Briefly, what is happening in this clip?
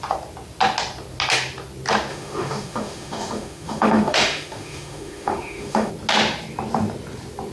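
Husqvarna chainsaws being handled and set down on a wooden workbench.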